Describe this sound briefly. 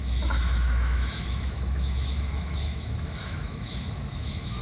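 Evening ambience of insects chirping steadily, with high even pulsing.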